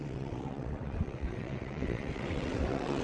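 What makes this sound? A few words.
wind noise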